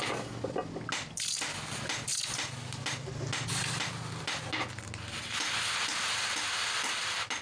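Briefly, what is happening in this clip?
Water splashed and sloshing over a hot forged steel cleaver blade in a stone quench trough.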